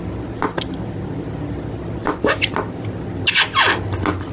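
Glue squirting from a plastic squeeze bottle into a glass bowl: a handful of short sharp clicks and squelches, the longest about three and a half seconds in, falling in pitch.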